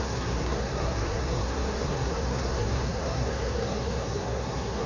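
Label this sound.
furnace blower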